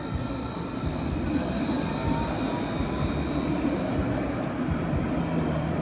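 Alstom Citadis tram passing close by: a steady electric whine with several thin high tones over a low rumble of wheels on rail.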